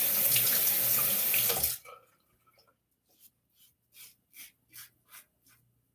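Tap running into a bathroom sink, shut off abruptly about one and a half seconds in. Then a Timeless Titanium .68 safety razor with a Gillette Nacet blade scrapes through lathered stubble in short, faint strokes, about two a second.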